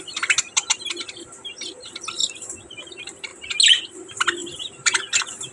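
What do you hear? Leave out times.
Budgerigars and small chicks in a cage chirping and peeping in short, scattered calls.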